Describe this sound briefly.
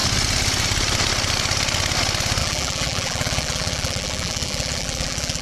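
Engine running steadily under load, driving an Olympia reaper-binder at work in standing wheat, with a fast even pulse and a few brief low bumps in the later part.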